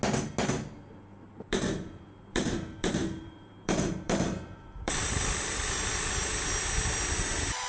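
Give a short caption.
A quick run of about twenty sharp knocks.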